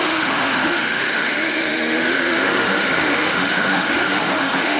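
Motocross bike engines revving up and down as the bikes race over a dirt track, their pitch rising and falling with the throttle.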